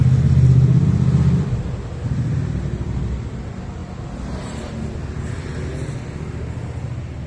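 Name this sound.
vehicle engine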